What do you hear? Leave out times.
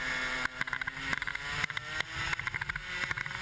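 125cc two-stroke racing kart engine driven hard around a circuit: its pitch drops as the driver lifts and brakes for corners and climbs again as it accelerates out, several times over.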